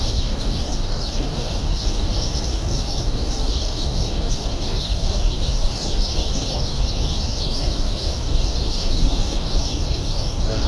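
Dense, steady chorus of many small birds chirping and twittering together, over a low rumble.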